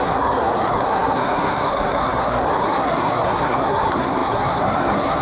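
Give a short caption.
Steady rush of a small river's water tumbling over rocks, close to the microphone.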